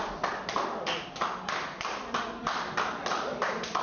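Rhythmic hand clapping by dancers keeping time in a men's group dance, with sharp claps coming evenly about three to four times a second.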